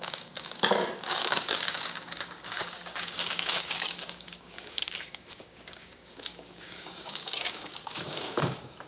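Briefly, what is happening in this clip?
Rustling, crinkling and scraping of hands-on work on wiring.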